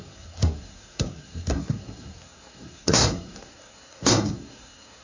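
About four sharp knocks, then two louder, heavier bangs a little over a second apart.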